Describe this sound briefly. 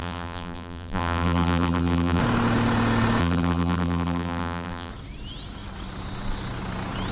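Small electric motors of homemade toy tractors running with a steady hum.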